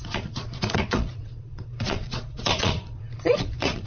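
Kitchen knife dicing raw sweet potato on a plastic cutting board: irregular sharp knocks as the blade goes through the hard potato and strikes the board, the loudest two close together just before the last second.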